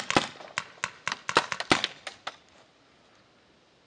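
Paintball marker firing a rapid, uneven string of about a dozen sharp pneumatic shots, stopping a little under three seconds in.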